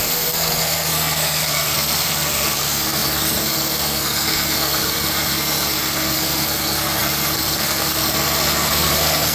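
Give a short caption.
Industrial sawmill machinery running with a steady hum.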